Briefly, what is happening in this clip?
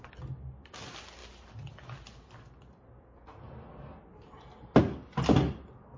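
Clunks and knocks of a metal cooking pot and a portable butane gas stove being set down and shifted on a wooden table.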